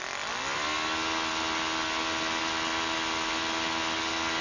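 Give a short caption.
OS FS-30 Surpass single-cylinder four-stroke glow engine spinning a propeller, running on the newly replaced valve springs.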